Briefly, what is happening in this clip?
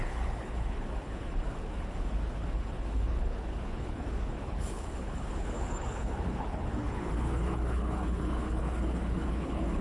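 Busy city-street traffic: a steady low rumble of engines and tyres.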